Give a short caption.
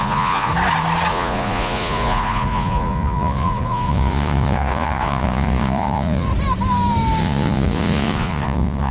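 Drift car's engine revving up and falling back again and again as it slides through the course, with tyres skidding.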